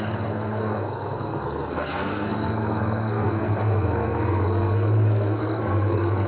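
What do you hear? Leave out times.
Trial truck's engine revving hard under load as the truck climbs a steep dirt mound.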